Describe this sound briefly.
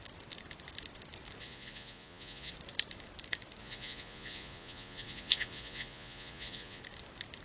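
Wood fire of split logs crackling, with irregular sharp pops and snaps.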